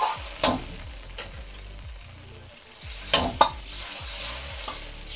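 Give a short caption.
Ladlefuls of water poured into a hot steel wok of sautéed vegetables, sizzling and hissing, while a steel ladle stirs and clanks sharply against the wok.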